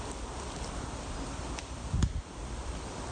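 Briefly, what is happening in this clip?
Wind moving through the leaves and buffeting the microphone as a steady rushing noise.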